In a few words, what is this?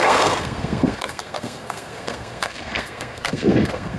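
inline skates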